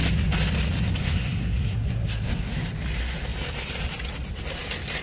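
Takeout food packaging crinkling and rustling in quick irregular crackles, over a low rumble that fades about two and a half seconds in.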